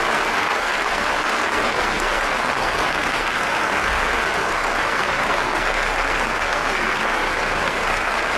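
Audience applauding steadily after an orchestral performance; the applause drops away sharply near the end.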